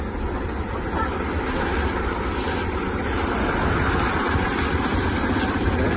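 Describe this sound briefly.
A car driving through a flooded street, its tyres ploughing and splashing through the floodwater over a steady low rumble of engine and road.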